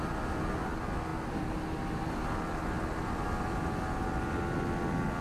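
Wind rushing over the microphone at road speed on a moving sport motorcycle, with the engine's steady note running underneath.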